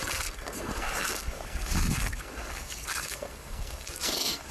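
Footsteps crunching through snow at a walking pace, over a low rumble of strong wind on the microphone, with a loud gust about two seconds in.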